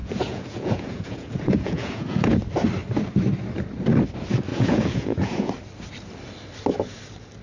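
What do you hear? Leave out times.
A pleated paper cabin air filter being worked out of its plastic housing: irregular knocks and clicks of plastic, with bouts of rustling as the filter slides and scrapes against the housing.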